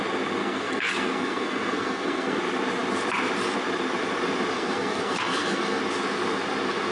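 Three short knocks of kitchenware, about two seconds apart, over a steady hiss.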